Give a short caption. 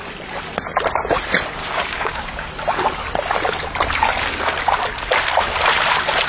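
Dogs swimming: light splashing and paddling in the water.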